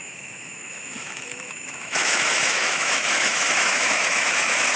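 Plastic bag crinkling and rustling loudly as it is handled, starting suddenly about two seconds in with a dense, irregular crackle.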